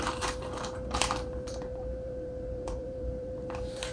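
Plastic fish shipping bag crinkling as it is handled and held open, with a few light crackles in the first couple of seconds and sparse ticks later, over a faint steady hum.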